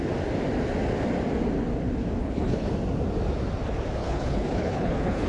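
Sea surf washing up a pebble beach in a steady loud rush, with wind buffeting the microphone.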